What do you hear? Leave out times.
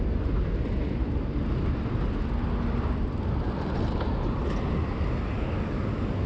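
Steady traffic noise heard from a moving bicycle: a constant low rumble with cars going by and a few short clicks.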